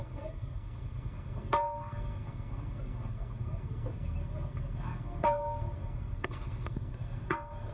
Sound effects > Objects / House appliances
Bún Thùng Bia - Hit Beer Box
Hit beer box. Record use iPhone 7 Plus smart phone. 2025.11.23 16:09
beer, can, hit